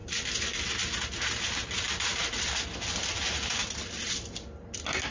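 Scissors cutting through a sheet of aluminum foil, the foil crinkling and crackling as the blades work through it, with a louder crackle near the end.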